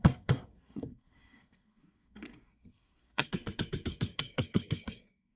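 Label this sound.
hammer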